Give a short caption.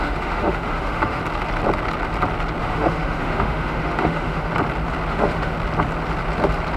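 Rain tapping on a car's windshield and roof, heard from inside the moving car as a steady patter with many scattered sharp drop strikes, over a low steady hum of the car on the wet road.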